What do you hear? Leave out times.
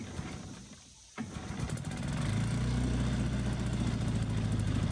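Brand-new Hangkai 6.5 hp four-stroke outboard, mounted over a water test barrel, pull-started cold on choke.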